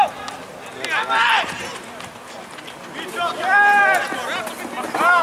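Voices shouting across an outdoor football pitch during play: short shouted calls near the start and about a second in, a longer drawn-out call around three and a half seconds in, and more shouting near the end. Faint knocks in between.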